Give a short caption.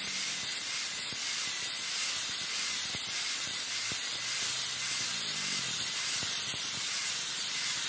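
Electric angle grinder running with an abrasive disc pressed against a steel knife blade, grinding it: a steady high hiss of disc on metal, unbroken throughout.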